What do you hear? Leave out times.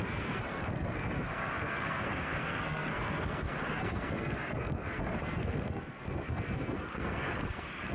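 Twin-engine jet airliner's engines running during a landing: a broad, rushing engine noise with a rough rumble underneath.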